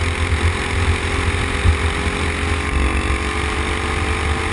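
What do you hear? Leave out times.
Racing kart's engine running at speed, heard from on board the kart over heavy low rumble. Its note stays fairly steady, dipping and rising slightly in pitch.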